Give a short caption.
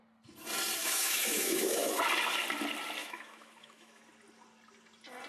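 Commercial toilet with a Zurn Aquaflush flushometer valve flushing.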